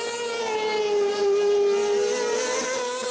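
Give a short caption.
Kartcross buggies' high-revving motorcycle engines racing on dirt, the engine note climbing and dropping with throttle and gear changes.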